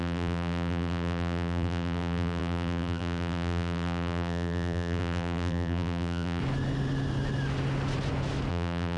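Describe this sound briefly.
Kodiak single-engine turboprop with a Pratt & Whitney PT6A engine, in cruise flight. Its propeller gives a steady, unbroken low drone under a rush of wind, heard from a camera mounted outside on the wing. Faint wavering whistles come and go above the drone.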